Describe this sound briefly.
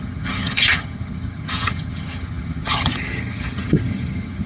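Pages of a small paperback book flipped through by hand: a few soft papery rustles.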